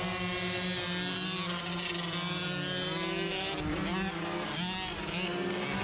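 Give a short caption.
Several dirt-track racing motorcycles running hard on the track, their engine notes repeatedly climbing and falling as they rev and accelerate.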